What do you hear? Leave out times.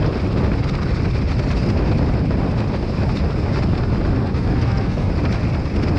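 Wind buffeting the camera microphone over the rush of water under a windsurf board planing at about 50 km/h: a steady, heavy, low rumble.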